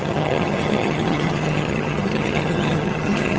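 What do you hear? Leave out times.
Electric motors and wheels of OO gauge model trains running on the track: a steady whirring hum with light clicking from the wheels on the rails.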